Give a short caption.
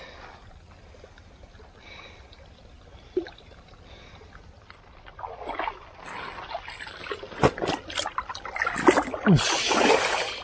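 Shallow pond water splashing and sloshing in irregular bouts as fish are caught and handled by hand.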